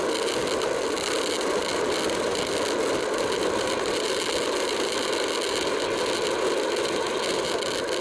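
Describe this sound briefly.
Wind and road noise on a camera riding on a racing bicycle at speed in a pack, with a constant dense rattle of small clicks and knocks from the bike and its mount over the road surface.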